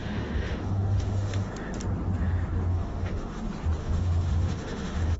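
Paintbrush being dipped in water and brushed over watercolor-pencil swatches on sketchbook paper, with a few light clicks and taps. The sound cuts off abruptly near the end.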